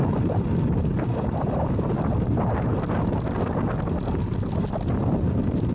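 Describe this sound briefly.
Wind buffeting the microphone of a camera moving along a rough, cracked road: a steady low rumble with scattered light clicks.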